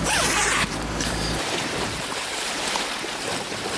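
Rustle of canvas boat covers brushing the microphone over a low steady hum that stops about one and a half seconds in, followed by steady wind and water noise.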